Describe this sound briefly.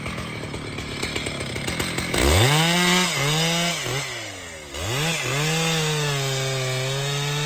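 Stihl MS 881 two-stroke chainsaw idling.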